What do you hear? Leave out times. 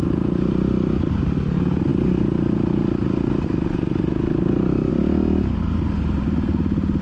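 2021 Honda CRF250R's single-cylinder four-stroke engine through a Yoshimura RS9T titanium exhaust, running on the trail, its note rising and falling with throttle and gear changes.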